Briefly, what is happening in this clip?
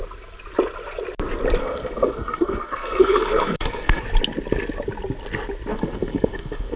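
Muffled underwater bubbling and gurgling in a swimming pool, heard from below the surface, as an English cream golden retriever swims and dives with air streaming off her coat.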